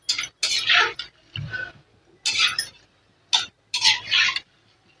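Slotted metal spatula clinking and scraping against an aluminium kadhai while battered potato fingers are turned in frying oil: a string of short clinks and scrapes with quiet gaps between.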